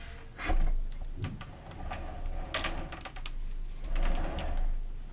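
Irregular light clicks, taps and rustles of a resin statue and its packaging being handled, with soft low bumps as pieces are moved.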